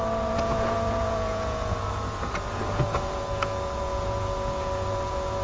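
A steady background hum made of several tones, which drop slightly in pitch about one and a half seconds in, with a few faint ticks.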